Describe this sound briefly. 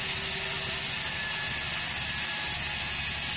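Band sawmill running, its vertical band blade sawing lengthwise through a log to cut off a board: a steady, loud machine drone with a constant hiss of sawing.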